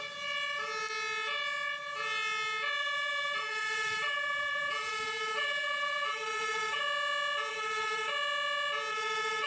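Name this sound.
fire truck siren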